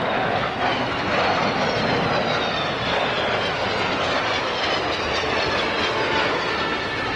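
Kawasaki C-1 transport's twin Pratt & Whitney JT8D turbofan engines on a low pass: a steady jet roar with a high whine that falls in pitch as the aircraft goes by.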